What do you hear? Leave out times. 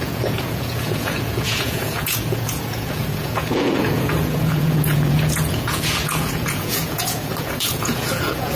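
Close-miked chewing of noodles and boiled egg, with many short wet mouth clicks and slurping of noodles.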